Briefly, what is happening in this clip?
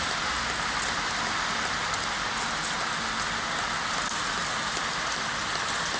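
Steady hiss of wet snow falling outside, with scattered light ticks of drops hitting surfaces.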